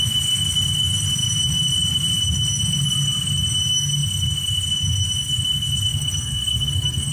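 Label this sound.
altar bell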